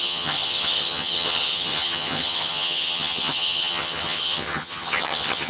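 Air hissing steadily out of the open valve of an inflatable sleeping mat as it is rolled up tight, cut off suddenly about three-quarters of the way through. Crackling and rustling from the mat's fabric being pressed and rolled throughout.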